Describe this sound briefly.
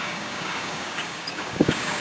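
Hitachi ZX870 hydraulic excavator's diesel engine running under load as it digs, slews and swings its bucket. Short sharp clanks of bucket and rock come a few times.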